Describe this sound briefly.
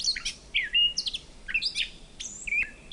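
Birdsong used as a soundtrack: many short, high chirps and quick trills in dense succession.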